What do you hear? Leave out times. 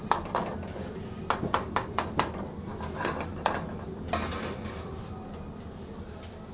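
A metal ladle clinking and knocking against a steel pan as curry is stirred and tossed over a gas burner, in quick runs of clinks with single knocks later, over a steady low kitchen hum.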